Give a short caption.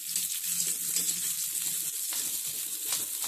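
Sliced red chillies and shallots sizzling in hot oil in a wok, stirred with a metal spatula that scrapes and taps against the pan many times over a steady frying hiss.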